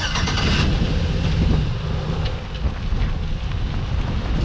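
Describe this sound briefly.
Wind buffeting an outdoor microphone: a steady low rumble.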